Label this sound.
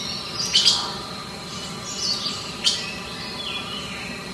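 animal calls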